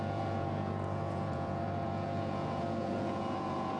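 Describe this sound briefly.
Boeing 777 jet engines running at climb power just after takeoff, heard inside the passenger cabin: a loud, steady noise with several steady humming tones.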